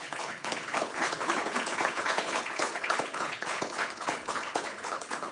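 A small group applauding. The clapping starts all at once and thins out slowly near the end.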